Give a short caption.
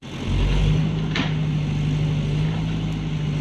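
A steady low engine hum with a few light knocks scattered through it.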